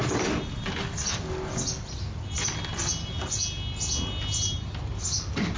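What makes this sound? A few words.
bird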